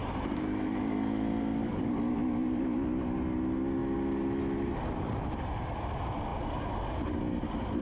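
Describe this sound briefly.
Husqvarna TE300i single-cylinder two-stroke dirt bike engine running hard on a trail, its pitch climbing as the throttle is opened, holding steady in stretches and falling away between.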